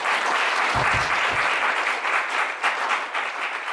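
Audience applauding, peaking about a second in and then slowly dying away, with a few low thumps about a second in.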